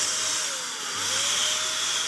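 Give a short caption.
Electric balloon pump running, its motor blowing air into a latex balloon.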